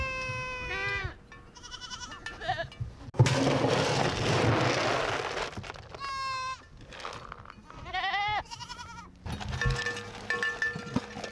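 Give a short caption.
Goats bleating: four quavering calls.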